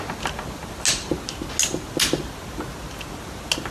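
Steel 11 mm spanners clicking against a hex nut and bolt head as they are refitted and turned to tighten a transducer mount's bolt, with three sharp clicks in the first half and a few fainter ones near the end.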